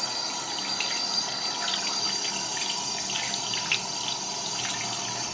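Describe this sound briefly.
Water running from a bathroom sink tap, with small splashes as soapy hands are rubbed and rinsed under the stream.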